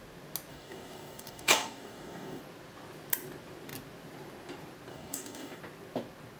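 Sharp, scattered metallic clicks and taps from a hook pick and tension wrench working in a small brass Yale padlock and from the lock being handled, the loudest about one and a half seconds in and a quick cluster of clicks about five seconds in.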